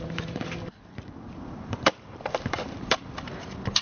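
Footsteps of two people walking briskly on concrete pavement: sharp heel strikes and scuffs at an uneven pace, the loudest about once a second.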